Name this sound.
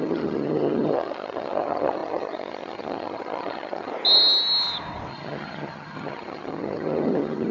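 wind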